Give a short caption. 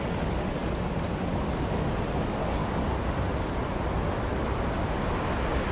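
Ocean waves on a beach heard from a distance.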